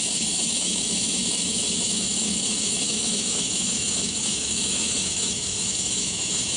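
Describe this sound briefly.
Prewar Gescha tin clockwork sparking airplane running under its own spring: the clockwork motor whirring and the sparking mechanism scraping with a steady hiss, over the rumble of its wheels on a wooden floor. It grows gradually fainter as the toy rolls away and the spring runs down.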